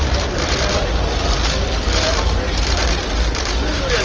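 Ambience of a press photo line: a steady low rumble with faint background voices, and short repeated bursts of camera shutter clicks.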